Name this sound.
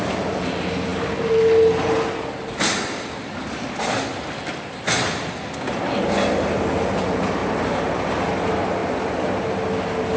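industrial machine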